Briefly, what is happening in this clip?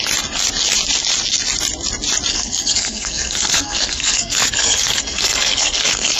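A trading-card pack's wrapper crinkling and rustling as it is opened and handled, a dense run of irregular crackles, close to the microphone.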